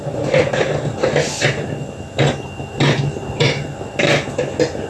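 A metal spoon scraping and knocking inside a jar as it scoops out the contents: a string of short, sharp clicks and scrapes at uneven intervals.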